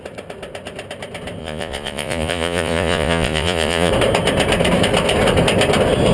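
Roller coaster train climbing the lift hill: a fast, even clacking from the chain lift and anti-rollback ratchet that grows steadily louder.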